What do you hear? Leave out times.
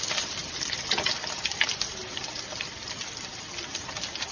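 Fish frying in hot oil in a wok: a steady sizzle with frequent sharp crackles and pops.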